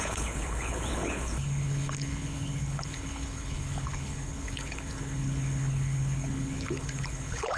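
Shallow water sloshing and small splashes around hands holding a tench in the margins as it is released, with a short loud burst of splashing near the end as the fish kicks off.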